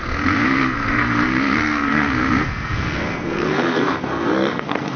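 Motocross bike engine revving hard, its pitch rising and falling quickly as the throttle is worked. About two and a half seconds in, the sound switches to another motocross bike's engine, again revving up and down.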